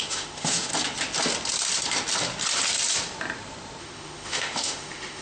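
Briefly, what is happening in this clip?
Hands fitting a plastic tube onto a small water pump in a foil-wrapped container: crinkly rustling of aluminium foil and small clicks of handling, in irregular bursts with short lulls.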